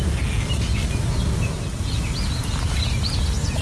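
A small bird singing a run of quick, arching high notes, starting about two and a half seconds in, over a steady low rumble on the microphone.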